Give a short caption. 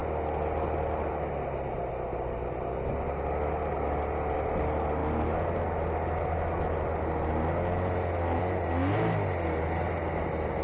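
Vintage Ski-Doo snowmobile's two-stroke engine running at low, even speed, its pitch dipping and rising a little with the throttle.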